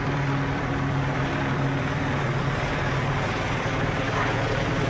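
Police helicopter circling overhead: a steady, loud drone of rotor and engine, its pitch shifting slightly a couple of seconds in.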